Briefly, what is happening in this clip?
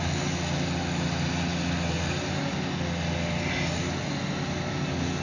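Volvo EC210CL tracked excavator's diesel engine running steadily under working load, with its hydraulics, as the tiltrotator bucket strips turf.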